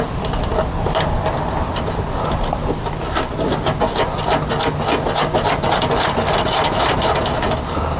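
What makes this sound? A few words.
nuts and bolts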